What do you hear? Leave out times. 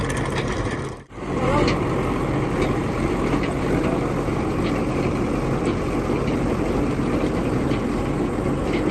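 Tractor engine running steadily as it drives a trenching machine digging a pipeline trench.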